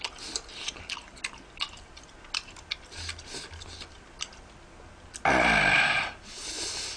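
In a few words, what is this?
burp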